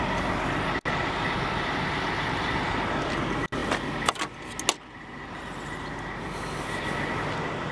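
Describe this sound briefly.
2004 GMC C5500 shuttle bus's Duramax V8 turbodiesel idling steadily, with a few light knocks on top.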